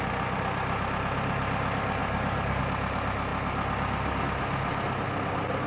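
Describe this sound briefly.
Vintage flatbed truck's engine idling steadily.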